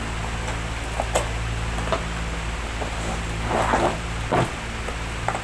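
A handbag with a metal chain strap being handled and taken out of its wrapping: scattered rustles and light clicks, the sharpest click about four and a half seconds in.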